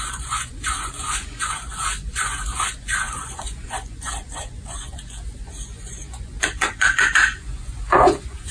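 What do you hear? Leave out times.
An ibuprofen tablet being crushed to a fine powder in a hand pill crusher.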